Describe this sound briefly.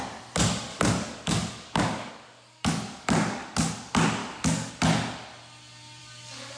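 Hammer blows driving the nails of a wooden carpet tack strip into a hardwood floor.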